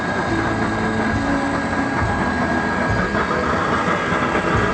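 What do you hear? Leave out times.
Homemade used-oil burner burning steadily with a blue flame, giving a low rumble.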